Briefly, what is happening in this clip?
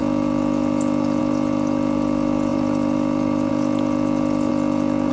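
Aquarium air pump humming steadily as it drives a sponge filter, with air bubbles burbling up through the tank water.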